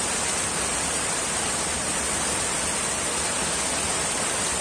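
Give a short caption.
Floodwater rushing and pouring over a road embankment in a steady, continuous rush of churning water.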